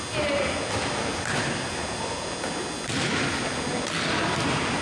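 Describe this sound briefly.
Volleyball thuds from a setting drill.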